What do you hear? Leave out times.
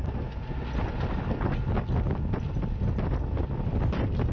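Running noise from inside a moving vehicle, with rattles and clinks over engine and road noise.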